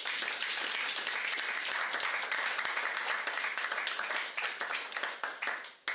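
Audience applauding: steady applause that thins to a few scattered claps near the end and stops.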